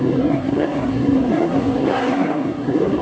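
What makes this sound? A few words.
motorcycle engine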